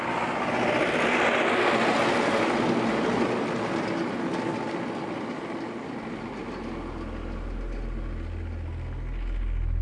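A truck driving past on an asphalt road, its engine and tyre noise swelling to a peak about one and a half seconds in and then fading as it moves away. A low steady hum comes in over the last few seconds.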